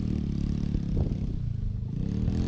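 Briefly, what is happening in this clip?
Off-road motorcycle engine revving up and down again and again while climbing a slippery mud hill, with a couple of sharp knocks and some clatter from the bike.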